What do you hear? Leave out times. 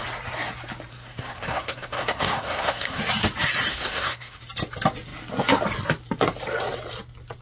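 Packaging being handled and unwrapped: a ceramic Scentsy warmer is lifted from a cardboard box and its plastic wrap pulled off.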